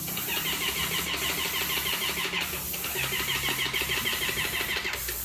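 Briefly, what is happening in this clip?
E-Power X9 airless paint sprayer running while the gun sprays: its motor-driven pump makes a steady, fast mechanical chatter.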